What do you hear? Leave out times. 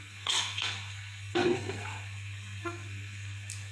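Metal kitchenware knocking and clanking.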